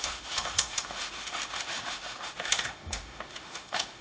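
A knife drawn through the slot of a plastic Pampered Chef Close & Cut slicer, cutting a chicken breast in half: a run of irregular light clicks and scrapes of blade on plastic, easing off about three seconds in.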